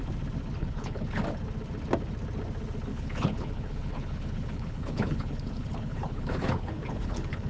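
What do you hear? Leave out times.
A cast net being hauled back into a small aluminium boat, with scattered knocks and splashes at uneven times, over a steady low rumble of wind and water.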